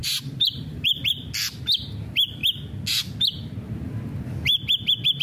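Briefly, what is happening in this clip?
Ashy drongo singing loudly: two long, fast trills of rapidly repeated high notes, with short upswept whistled notes and sharp clicks between them.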